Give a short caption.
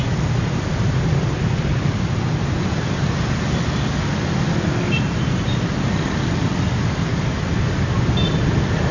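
A steady low rumble.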